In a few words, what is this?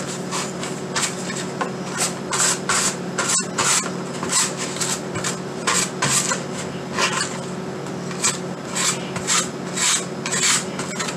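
paintbrush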